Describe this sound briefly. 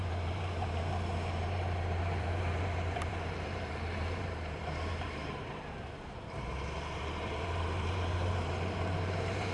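Heavy construction machinery's diesel engine running steadily under a constant low hum.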